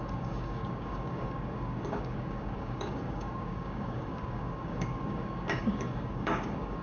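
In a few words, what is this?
fork on plate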